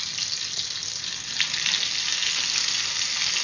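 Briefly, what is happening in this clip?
Spice-coated chicken pieces frying in hot oil in a pan.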